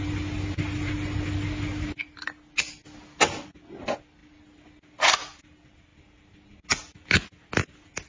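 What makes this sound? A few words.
plastic ampoules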